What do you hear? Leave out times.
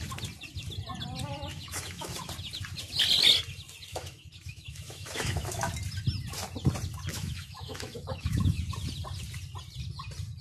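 Chickens clucking and flapping their wings while feeding, with many scattered short taps.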